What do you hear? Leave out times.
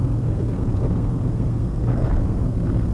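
Steady low road and engine rumble inside the cabin of a moving Maruti Suzuki WagonR.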